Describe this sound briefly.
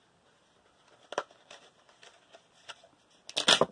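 Paper being handled, crinkling and rustling in short, scattered crackles.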